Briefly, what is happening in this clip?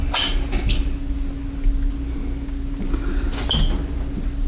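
Handling noises around a brooding reticulated python.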